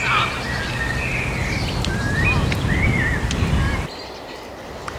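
Outdoor ambience with chirping, gliding bird calls and faint voices, a few short sharp clicks, and a steady low rumble that cuts out about four seconds in, leaving it quieter.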